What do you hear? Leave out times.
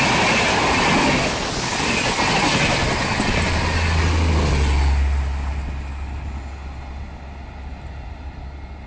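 Long express passenger train's coaches rushing past close by at speed, the wheels clattering on the track in uneven surges.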